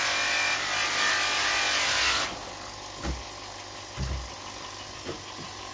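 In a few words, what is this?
electric motor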